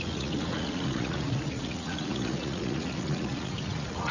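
Steady, gentle rain falling: an even wash of splashing water noise.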